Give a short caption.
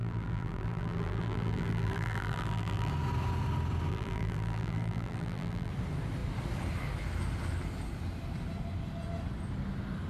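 Mini tractor's small petrol engine running steadily at idle, a low even hum.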